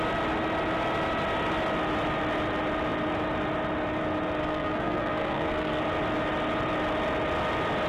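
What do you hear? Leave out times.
Radio-controlled model plane's motor and propeller running steadily, heard from the onboard camera with a heavy rush of wind noise.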